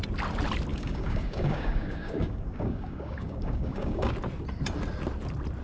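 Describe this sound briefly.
Small boat rocking at sea, water lapping against the hull, with wind rumbling on the microphone and scattered light knocks and clicks of fishing gear being handled.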